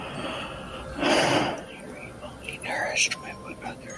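A person's short, loud breath out into a microphone about a second in, then faint, indistinct murmuring.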